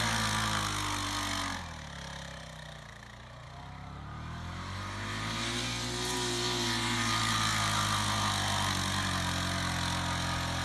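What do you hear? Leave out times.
Honda Pioneer 500 side-by-side's single-cylinder engine revving under load in sand, its pitch climbing and falling several times as the throttle is worked.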